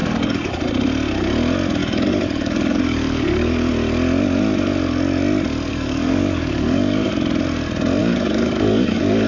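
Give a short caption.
Husqvarna dirt bike engine running under constantly changing throttle, its pitch rising and falling as the rider accelerates and backs off along the trail.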